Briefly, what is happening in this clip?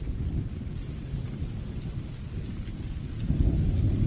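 Thunderstorm.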